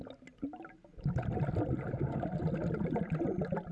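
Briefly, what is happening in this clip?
An underwater diver's breathing through a regulator.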